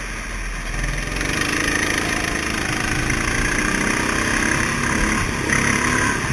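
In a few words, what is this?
go-kart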